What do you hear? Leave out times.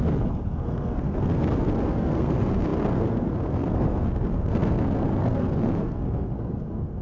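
Loud wind buffeting the microphone of a camera on a moving vehicle, mixed with road noise.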